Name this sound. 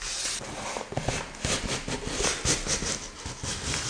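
cardboard packaging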